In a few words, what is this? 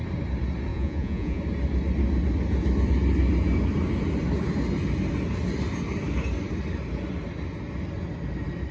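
freight train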